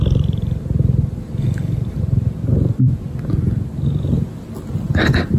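Domestic cat purring close to the microphone, a faint low rumble that swells and fades in steady pulses. A soft thump about halfway through and a brief rustle near the end.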